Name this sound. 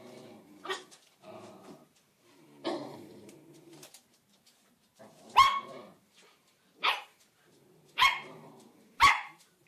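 dog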